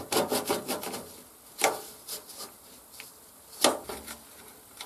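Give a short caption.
Lengths of steel angle being handled and clamped together with quick-release bar clamps on a steel workbench.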